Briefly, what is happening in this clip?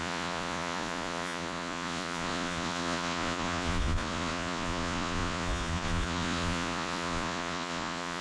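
Ocean surf washing in a steady rush that rises and eases slightly, with wind on the microphone.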